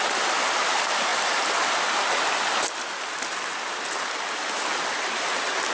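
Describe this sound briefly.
Shallow rocky brook tumbling over stones.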